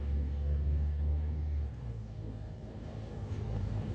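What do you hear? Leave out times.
Scania N230UB bus's five-cylinder diesel engine heard from inside the passenger saloon while driving.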